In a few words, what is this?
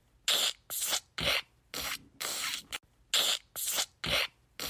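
scratching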